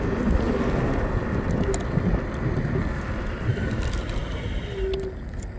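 Scooter riding along a paved street: a steady rumble of wheels on the road and wind on the microphone, with a thin steady whine that fades in and out and a few sharp knocks from bumps. The noise eases a little near the end.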